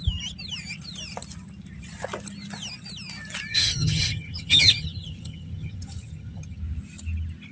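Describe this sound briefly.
Small birds chirping over and over, with quick rising and falling calls, above a low rumble. Scattered rustles and sharp clicks come from green fodder being cut and gathered by hand.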